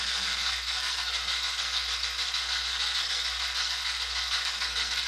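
Steady radio static hiss from a ghost-hunting spirit box, a radio that scans through frequencies, with a low hum underneath.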